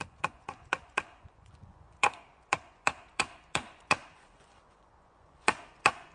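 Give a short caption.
Axe used as a hammer to drive nails into a round wooden slab tabletop.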